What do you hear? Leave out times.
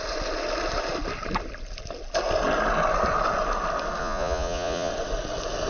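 Scuba diver's exhaled bubbles rushing and gurgling up past an underwater camera.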